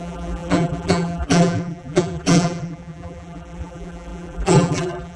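Sharp hammer strikes on metal, each with a short ring, knocking a drilled-out rivet from a steel L bracket on the aluminium airframe: five quick blows in the first few seconds, then one more after a pause.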